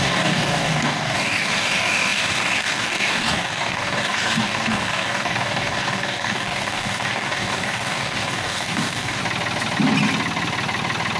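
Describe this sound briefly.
Ford tractor engine running steadily.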